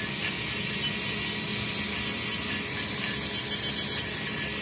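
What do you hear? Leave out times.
Electric angle grinder running, its abrasive disc grinding paint and rust off a steel cylinder from a hydraulic jack: a steady high-pitched hiss of disc on metal over the motor's whine, rising a little in level where the disc is pressed harder.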